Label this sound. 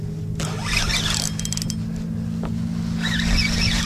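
fishing reel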